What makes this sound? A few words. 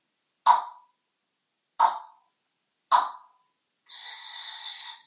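parrot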